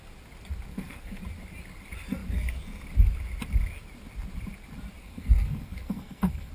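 A racing canoe on the water, heard from on board: water noise with irregular low thumps and a few sharp knocks from the hull and paddles.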